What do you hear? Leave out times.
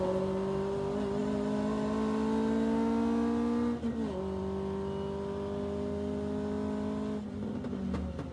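Hillman Avenger's four-cylinder engine at full racing throttle, heard from inside the cabin.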